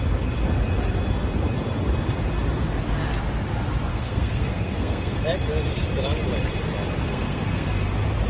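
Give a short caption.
City street at night.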